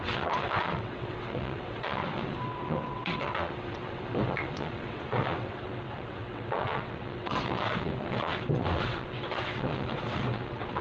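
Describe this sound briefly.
Hands working flour in a large stainless-steel mixing bowl, knocking and scraping against the metal sides.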